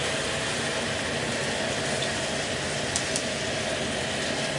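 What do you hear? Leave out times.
Vegetables stir-frying in a wok over a high-powered gas wok burner: the burner's steady rush and sizzling, with the metal ladle knocking and scraping against the wok.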